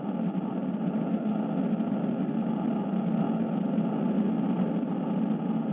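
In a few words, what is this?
drone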